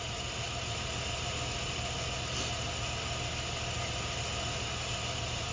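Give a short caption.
Metal lathe spindle running at about 400 RPM with the power feed engaged, the tool taking a light cleanup cut on a steel bar.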